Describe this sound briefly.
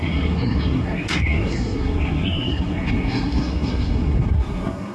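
Small birds chirping and calling in short, scattered phrases over a steady low outdoor rumble.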